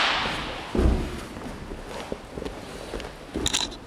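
A sharp slap that fades over about a second, then a low thud about a second in and a few quick sharp slaps near the end: partners starting a grappling drill on gym mats.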